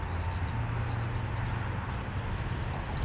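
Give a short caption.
Diesel multiple unit passing at a distance: a steady low engine drone over the rumble of the train, with faint bird chirps.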